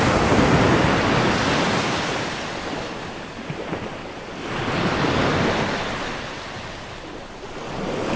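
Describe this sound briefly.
Gentle sea waves breaking on a sandy, rocky beach and washing up the shore.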